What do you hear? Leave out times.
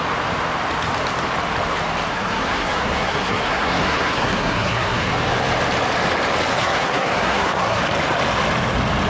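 Canal narrow boat passing close by: its engine running with a steady low hum while its bow wave and wash churn and splash along the bank.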